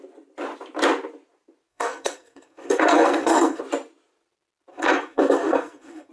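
Plastic spring clamps and a metal lever clamp being released and set down on a wooden workbench: a series of short clacks and rattles, the loudest cluster just past the middle.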